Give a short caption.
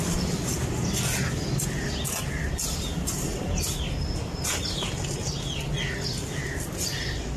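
Chicks cheeping in short, falling peeps, over scattered clicks and rustling as soil from a woven sack is handled and spread by hand on a concrete floor.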